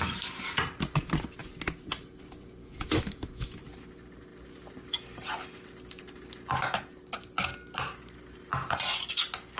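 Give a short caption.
Hand working fish fillets through batter in a stainless steel mixing bowl: irregular clinks and knocks against the metal bowl, coming in quick clusters with short pauses between.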